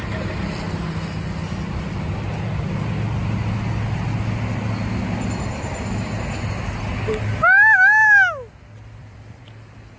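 Low, steady rumble of a freight train receding down the track, which cuts off abruptly about seven and a half seconds in. Right at the cut-off a man lets out a falsetto "woo" that rises and falls twice over about a second.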